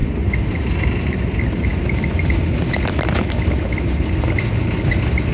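Loud, steady cabin noise inside a Boeing 777: a deep, even rumble of engines and rushing air, heaviest in the low end.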